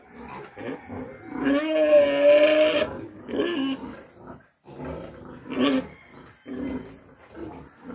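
Pigs grunting again and again while a boar is mounted on a sow during mating, with one longer drawn-out call about a second in.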